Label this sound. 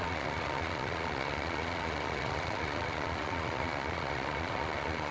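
diesel locomotive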